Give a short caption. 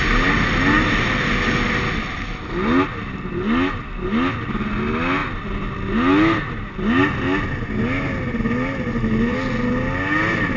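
Snowmobile engine running under way, its pitch climbing and falling back again and again as the throttle is opened and eased off.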